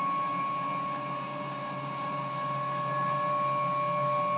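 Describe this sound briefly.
Stepper motors driving a home-built wooden CNC router's gantry along acme threaded rods in a rapid move back to its origin home position.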